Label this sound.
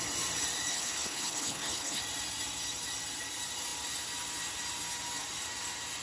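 circular saw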